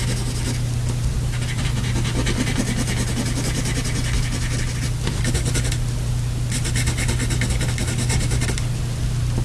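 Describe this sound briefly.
Pencil scratching on drawing paper in many short, repeated shading strokes, over a steady low hum.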